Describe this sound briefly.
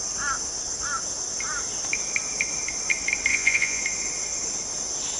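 Insect chorus.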